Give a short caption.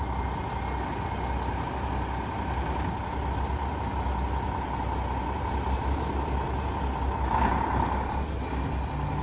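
1994 Mack CH613 semi truck's diesel engine idling steadily.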